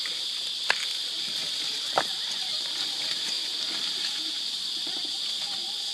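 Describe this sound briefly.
Insects droning steadily in one high-pitched band.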